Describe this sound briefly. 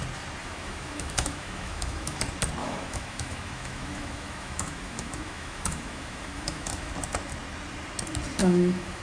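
Typing on a computer keyboard: irregular, scattered key clicks.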